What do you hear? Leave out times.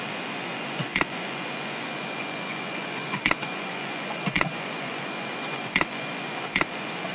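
Computer mouse clicking.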